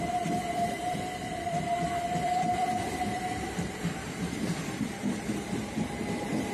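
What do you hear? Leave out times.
Southern Class 377 Electrostar electric train pulling out along the platform.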